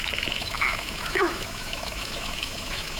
三角崙, 魚池鄉五城村, Nantou County - Frogs chirping
Frogs chirping, Sound of water